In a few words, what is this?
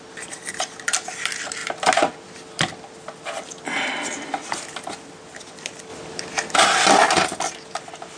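handling noise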